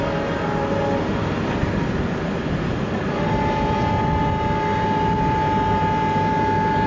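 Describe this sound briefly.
Diesel locomotive horn on an Indian Railways line.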